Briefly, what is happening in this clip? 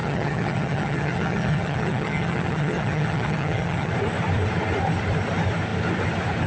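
Diesel-engined corn sheller running steadily while shelling corn: a continuous engine drone with a dense, irregular mechanical clatter from the machine.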